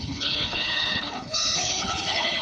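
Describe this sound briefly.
Several black goats bleating, their calls overlapping one another, some high-pitched and some with a wavering, quavering pitch.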